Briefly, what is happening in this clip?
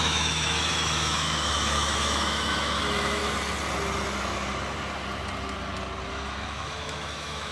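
Kubota M6040 tractor's diesel engine running steadily under load while pulling a rotary tiller through dry soil.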